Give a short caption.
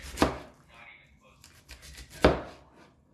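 Knife chopping on a wooden cutting board.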